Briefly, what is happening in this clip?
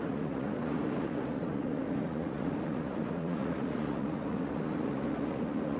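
Steady in-cockpit drone of a Buccaneer II amphibious ultralight in flight, a low hum with rushing air, unchanging in level.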